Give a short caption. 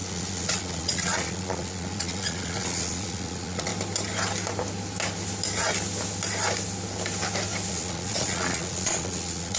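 Curry sauce sizzling in a metal frying pan on a gas hob while a metal spoon stirs it, scraping and clicking against the pan, over a steady low hum.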